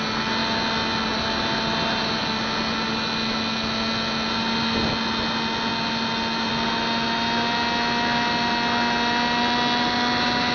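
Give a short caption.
Electric motor and propeller of a Hubsan Spyhawk RC plane whining steadily in flight, heard from on board, over a steady hiss. The pitch drifts slowly up and down as the throttle changes.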